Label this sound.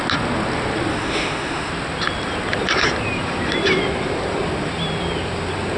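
outdoor ambience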